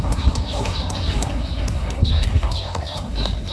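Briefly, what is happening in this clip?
Young macaque grooming a man's hair: scattered soft clicks and rustles of fingers and lips picking through the hair, over a low steady rumble.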